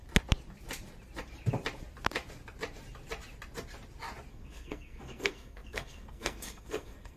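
Kitchen knife chopping garlic on a plastic cutting board: irregular sharp taps, about two a second, with two loud clicks about half a second in.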